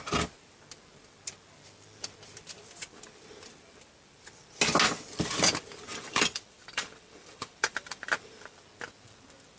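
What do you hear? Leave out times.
Scattered small clicks and knocks of a Dremel 3000's plastic housing being handled and worked with a small screwdriver.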